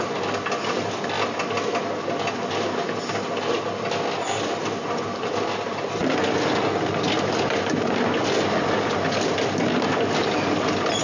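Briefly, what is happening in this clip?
Egg grading machine running steadily, with eggs clattering along its roller conveyor and a few sharper knocks.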